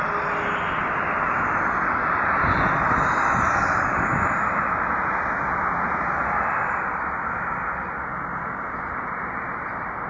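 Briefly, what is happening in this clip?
Steady road-traffic noise from cars driving past on a multi-lane road.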